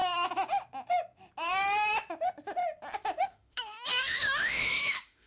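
Baby laughing in three bursts of high-pitched giggles, each one starting on a drawn-out squeal and breaking into quick "ha-ha" pulses.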